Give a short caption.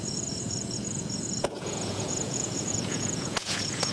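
Golden Dragon sky shot firework going off.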